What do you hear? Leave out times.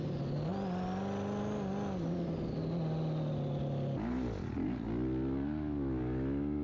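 Honda CRF450R dirt bike's single-cylinder four-stroke engine at high revs under load, the pitch climbing and falling as the throttle is worked. The note jumps abruptly a few times.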